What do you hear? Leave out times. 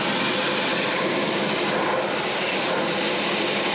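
John Deere 7810 tractor's six-cylinder diesel engine running steadily.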